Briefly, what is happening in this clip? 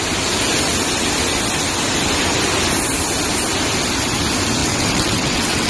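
Hurricane-force wind and driving rain: a loud, steady rushing noise with no let-up.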